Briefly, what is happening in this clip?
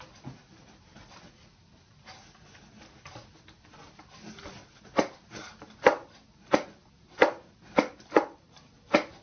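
Hands handling the parts of a balsa-and-plywood model airplane kit.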